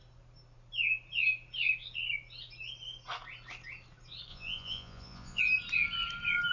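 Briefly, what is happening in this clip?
Wild songbirds singing.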